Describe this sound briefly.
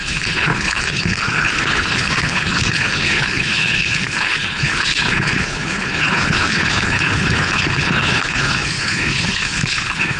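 Skis running through deep powder snow: a steady hiss and rush of snow, with scattered short knocks and scrapes.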